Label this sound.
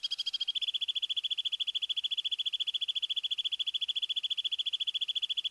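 trill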